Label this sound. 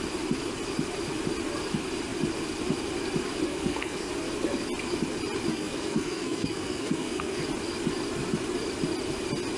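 lion drinking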